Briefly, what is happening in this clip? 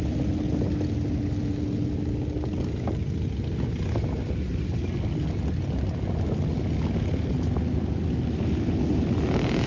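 Many motorcycles, mostly big cruiser and touring bikes, riding past in a long column.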